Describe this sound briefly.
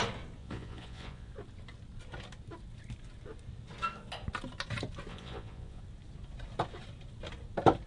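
Firewood knocked and shifted as pieces are laid on an open wood fire: scattered knocks and clicks.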